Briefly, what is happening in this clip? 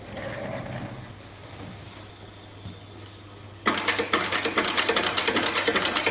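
Automatic prong snap button machine running with a fast, dense mechanical clatter.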